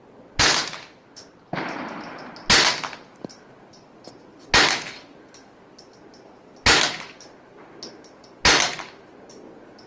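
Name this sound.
pistol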